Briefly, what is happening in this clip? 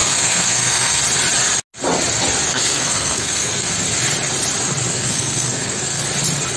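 Chopped carrots and green beans sizzling in oil in a kadai as they are stir-fried with a wooden spatula, a steady hiss.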